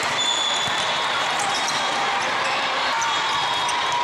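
Volleyball hall din: sneakers squeaking on the court tiles, a few sharp ball contacts, and voices from players and spectators across many courts. It runs at a steady level, with many short high squeaks.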